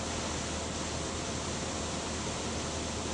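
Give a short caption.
Loud, steady cabin noise of a light single-engine propeller aircraft in flight: engine and propeller running with wind rushing past.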